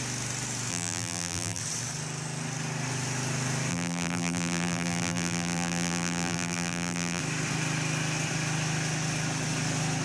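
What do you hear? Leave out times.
Craftsman rear-tine tiller's small single-cylinder engine running steadily on a test run after its gearbox rebuild.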